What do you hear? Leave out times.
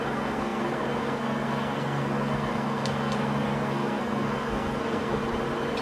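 Steady machine hum from a running motor or fan in a workshop.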